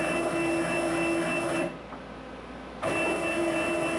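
Stepper motors of a DIY CNC router driving the lead screws as the machine jogs at about 50 inches per minute, a steady whine of fixed pitch. It runs for about two seconds, stops for about a second, then starts again.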